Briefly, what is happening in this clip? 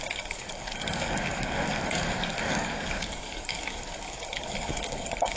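Underwater ambience picked up by a submerged camera: a steady crackling hiss full of tiny clicks.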